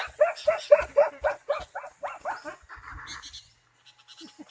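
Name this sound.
animal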